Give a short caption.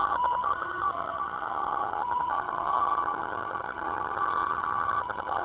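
Japanese "slot machine" (XSL) multi-tone data signal on 4154 kHz, received in upper sideband on a Tecsun PL-600 portable shortwave radio. It is a continuous cluster of several warbling tones that shift and flicker without pause.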